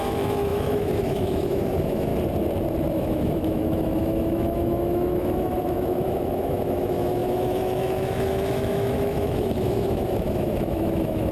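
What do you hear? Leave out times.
Short-track stock car engine at racing revs, heard from the car's roof: its pitch climbs steadily down each straight.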